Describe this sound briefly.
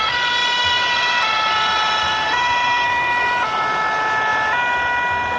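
RC scale fire truck's sound module playing a German-style two-tone siren (Martinshorn).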